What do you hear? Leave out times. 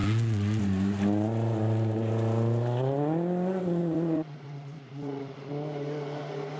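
Renault Clio rally car's engine revving hard.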